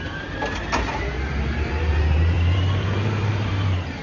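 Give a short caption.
Automated side-loader garbage truck working its hydraulic lifting arm.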